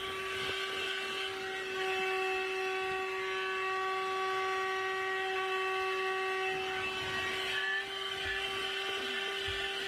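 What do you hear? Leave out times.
Corded handheld 12-volt car vacuum cleaner, powered from the car's lighter socket, running steadily with a constant high motor whine while its nozzle vacuums the floor carpet.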